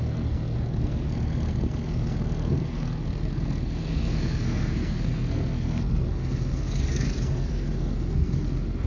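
Suzuki van driving on a city road, heard from inside the cabin: a steady low engine drone with tyre and road noise.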